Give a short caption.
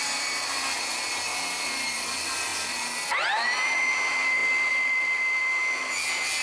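Circular saw cutting quarter-inch plywood underlayment, its blade set just deep enough to pass through the sheet.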